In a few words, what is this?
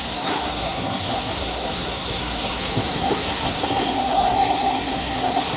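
electric train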